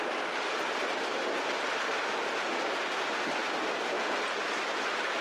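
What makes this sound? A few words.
rain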